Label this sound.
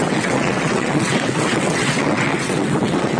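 applause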